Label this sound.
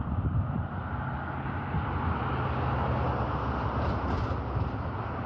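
traffic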